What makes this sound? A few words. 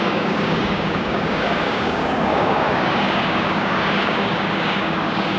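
drone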